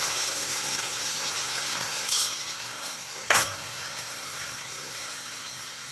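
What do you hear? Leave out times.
Ground mustard paste sizzling as it hits hot mustard oil in a wok.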